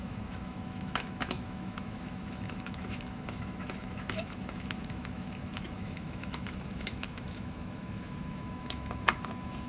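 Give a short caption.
Hand screwdriver working the steel screws out of an ATM chassis guide rail: scattered sharp metallic clicks and ticks, a few of them in quick clusters, over a steady low hum.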